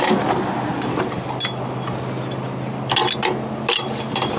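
Scattered sharp metallic clicks and clinks, with a quick run of several about three seconds in and one that rings briefly, over a steady low hum.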